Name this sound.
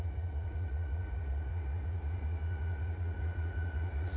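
diesel locomotive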